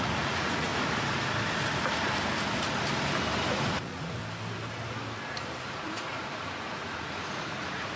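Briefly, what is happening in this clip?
Steady street traffic noise with a low engine hum.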